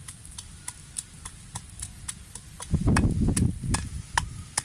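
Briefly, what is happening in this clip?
Wooden pestle pounding salt and red chilies in a stone mortar.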